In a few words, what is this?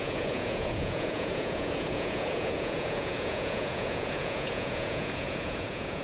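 waterfall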